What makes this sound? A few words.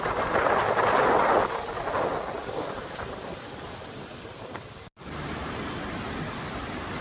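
river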